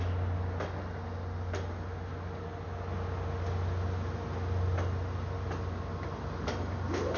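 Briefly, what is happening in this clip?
VIA Rail passenger train rolling slowly out of the station, its wheels clicking over the rails.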